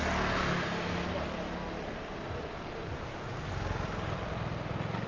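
Motor scooter engines running in a narrow street. One passes close by, its engine and rush loudest about half a second in before fading, and more scooters can be heard in the lane toward the end.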